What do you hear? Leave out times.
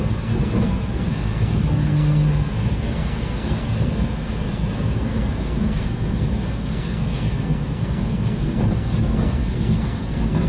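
ET2M electric multiple unit running between stations: a steady rumble of wheels on rail.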